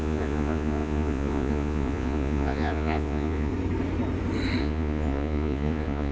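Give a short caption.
Steady low drone of ferry diesel engines.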